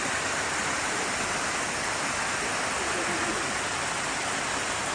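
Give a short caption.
An 80-foot waterfall pouring down a rock face and splashing over boulders: a steady, even rush of falling water.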